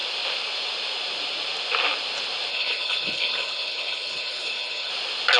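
A steady, even hiss with no clear events, broken only by a faint short sound about one and a half seconds in.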